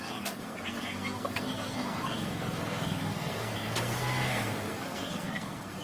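A bird chirping over and over, one short wavy chirp about every half second, over a low hum of traffic. Two sharp clicks stand out, about half a second in and about four seconds in.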